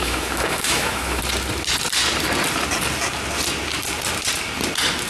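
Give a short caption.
A pony walking under a rider on arena footing: irregular soft taps and clicks of hooves and tack.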